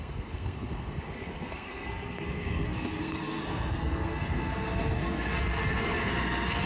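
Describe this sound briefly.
Metro-North M7 electric multiple-unit train approaching and passing, wheels rumbling on the rails with a steady high whine on top, growing steadily louder as it nears.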